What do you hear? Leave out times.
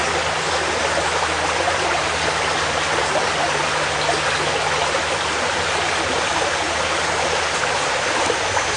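Steady rush of a running stream.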